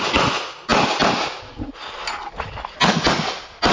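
Infinity 2011 pistol in .40 S&W firing quick pairs of shots: two pairs a little over half a second apart, a pause of about a second and a half, then another pair and a single shot near the end.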